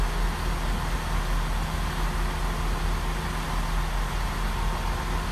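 Diesel train engine idling, a steady low hum that neither rises nor fades.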